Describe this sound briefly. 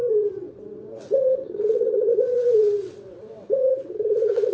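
Ringneck dove (puter) cooing: the deep 'kuk-geru' call repeated over and over, each wavering, falling coo following the last after a short gap.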